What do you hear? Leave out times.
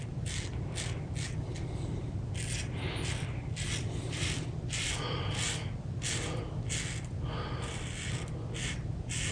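RazoRock Gamechanger 0.68 safety razor with a Feather blade scraping through lather and stubble on the cheek in an across-the-grain pass.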